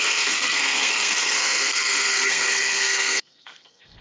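Electric angle grinder cutting into a metal panel: a loud, steady, high whine and hiss that cuts off suddenly about three and a half seconds in.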